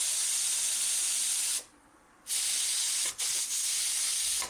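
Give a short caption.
Steam hissing out of a stovetop pressure cooker's weighted valve as the weight is lifted with a cloth to let off pressure.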